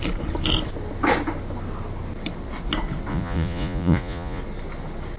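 Steel knife and fork cutting food on a ceramic plate: light scraping with a few sharp clinks of metal on china, the loudest about a second in.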